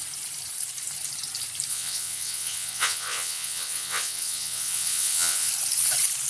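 Chopped onions sizzling in hot oil in a metal kadai, a steady high hiss with a couple of sharp clicks in the middle. Near the end a spatula starts stirring them and the sizzle grows louder.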